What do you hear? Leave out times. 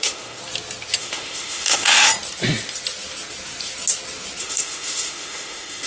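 Scattered sharp plastic clicks and knocks from a laptop's case and inner parts being handled and fitted back together.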